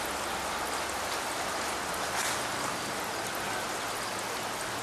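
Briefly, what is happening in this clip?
Steady, even rushing noise of running water, like a small stream.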